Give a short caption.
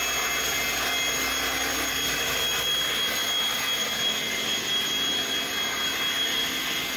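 Haas CNC mill's spindle running under a 40 hp spindle drive being tested.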